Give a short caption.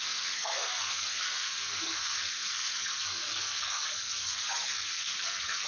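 Steady rain falling and dripping into standing floodwater: a continuous hiss with many small splashes throughout.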